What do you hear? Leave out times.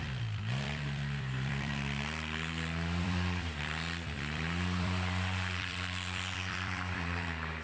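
Polaris RZR 800 side-by-side's twin-cylinder engine revving up and down over and over as it is driven hard through snow.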